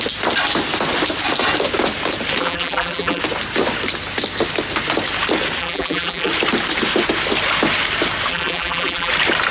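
Footsteps of several people hurrying, a quick irregular patter of steps with no break.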